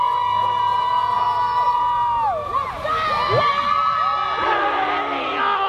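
Girls' voices cheering and yelling. First one long high-pitched held yell slides down at its end. From about two and a half seconds in, several voices shout over one another under another long held cry.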